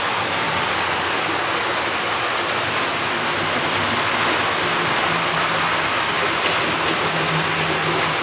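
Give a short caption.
00 gauge model trains running on the layout: a steady rumbling whir of locomotive motors and wheels on the rails, with a low hum that swells and fades as the trains pass.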